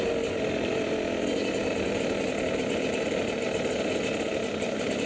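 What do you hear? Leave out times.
Motocross bike engine running under way, revs rising and falling with the throttle.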